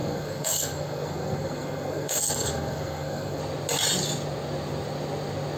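Metal spoon clinking against stainless steel dishes three times, short sharp taps with a brief ring, about a second and a half apart, while spooning mango pieces onto phirni.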